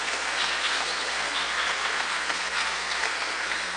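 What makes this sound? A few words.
audience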